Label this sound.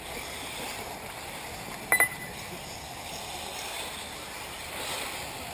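wind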